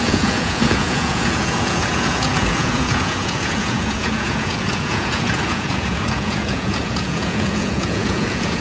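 Battery-powered Tomy Plarail toy train running on plastic track: a steady motor whir with faint clicks from the wheels and track.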